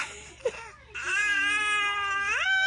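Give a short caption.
Baby wailing in two long, drawn-out cries.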